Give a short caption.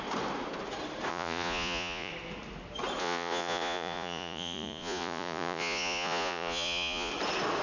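Squash rally: the ball is struck by racquets and thuds off the court walls again and again, with short high squeaks from the players' shoes on the wooden floor.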